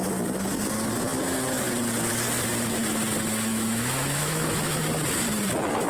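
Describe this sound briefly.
Jet ski engine running under way, its pitch dipping and rising as the throttle changes, over a steady rush of wind and water.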